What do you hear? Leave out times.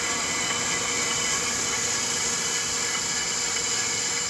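Accu-Turn 8922 brake lathe spinning a brake rotor while its twin cutting bits take a pass across both faces: a steady machining whir with several high, steady ringing tones. A brake pad is held against the rotor to keep the vibration down.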